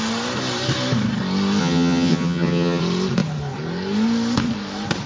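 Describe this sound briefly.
Proton Putra coupé drifting in tight circles: its engine is held at high revs.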